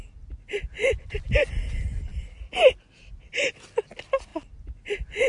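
A puppy whimpering: a string of short, high whines about two a second, with one longer falling whine about two and a half seconds in.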